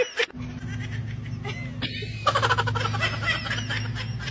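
A baby vocalizing in a run of short, wavering squeals about halfway through, over a steady low hum.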